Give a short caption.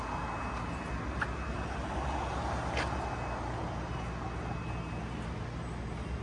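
Road traffic: a steady low rumble of vehicle engines.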